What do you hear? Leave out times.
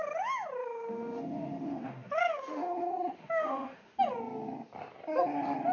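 A pet dog vocalizing in a long run of Chewbacca-like moaning groans while being petted.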